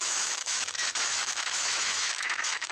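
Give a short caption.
Shop goods and bottles rattling on their shelves and clattering to the floor as the building shakes in an earthquake.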